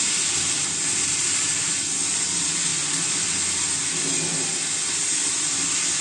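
Potatoes and cauliflower frying in spiced oil in a wok over a gas burner: a steady sizzling hiss.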